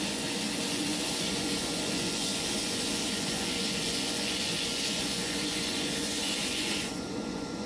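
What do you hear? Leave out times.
Sandblasting: the blast gun's nozzle hissing steadily as it blasts abrasive onto an old wrench inside a blast cabinet.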